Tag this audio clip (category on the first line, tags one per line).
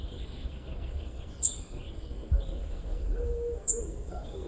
Sound effects > Animals
MKE600
Outdoor
bird
Sennheiser
Occitanie
Tascam
small-chirp
shotgun-mic
France
chirp
Rode
june
Albi
81000
NT5
FR-AV2
Tarn
2025
hypercadrioid